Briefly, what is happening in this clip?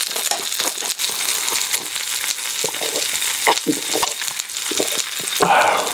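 Slices of beef tongue sizzling and crackling on a hot grill pan, with close-up chewing and the clicks of metal tongs on the pan.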